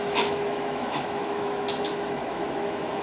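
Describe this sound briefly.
Steady machine-like hum with a held tone, and about six sharp clicks at irregular intervals.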